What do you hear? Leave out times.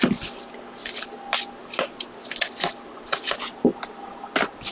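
A stack of football trading cards being flipped through by hand.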